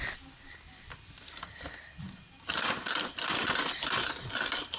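Hard plastic clattering and clicking from a Fisher-Price toy basketball hoop being handled: a quick run of rattling strokes starting about two and a half seconds in.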